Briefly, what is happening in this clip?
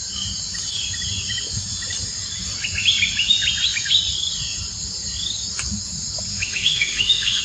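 Forest ambience: a steady high insect drone under birds calling.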